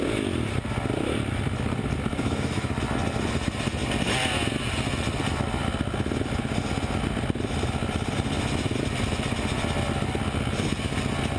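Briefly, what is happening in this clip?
Several motocross dirt bike engines running together at the starting gate, idling with repeated revs that rise and fall and overlap.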